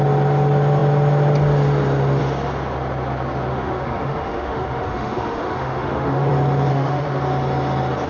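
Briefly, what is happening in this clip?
Turbocharged Toyota Avanza's 2NR-VE four-cylinder engine droning under load.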